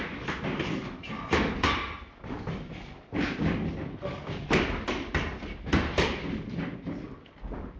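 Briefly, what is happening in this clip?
Boxing gloves striking focus mitts: sharp, irregular smacks, often in quick runs of several punches.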